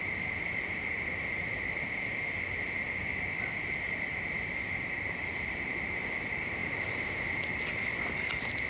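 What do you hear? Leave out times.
Steady night chorus of crickets, a constant high chirring in two even bands.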